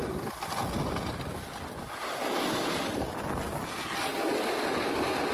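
Wind buffeting the microphone over the rush and scrape of a snowboard sliding on packed snow. It swells louder about two and a half seconds in, and again near the end.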